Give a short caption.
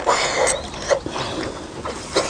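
Close-up eating sounds of seafood: sucking and slurping meat from sea-snail shells and chewing shrimp, with irregular wet smacks and sharp clicks.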